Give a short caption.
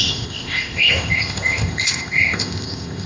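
A hand rustling through soil and leaf litter while picking termite mushrooms.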